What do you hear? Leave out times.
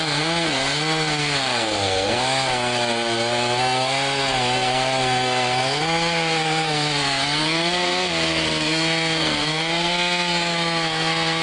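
Stihl MS 461 two-stroke chainsaw cutting a log.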